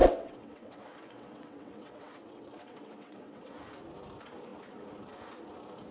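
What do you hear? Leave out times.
A firewood splitter's steel wedge and table.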